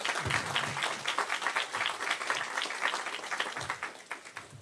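Audience applauding after a speech, the clapping dying away over about four seconds.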